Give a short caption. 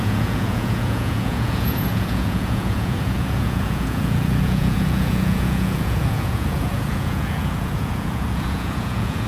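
Heavy-haul truck engine running low and steady as it slowly tows a train car on a multi-axle low-loader trailer.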